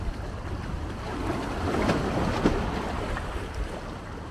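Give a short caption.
Small sea waves lapping and washing against a rocky shore, with wind rumbling on the microphone.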